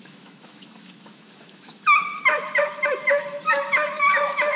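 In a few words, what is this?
dog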